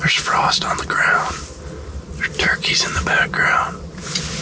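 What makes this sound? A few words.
cardinal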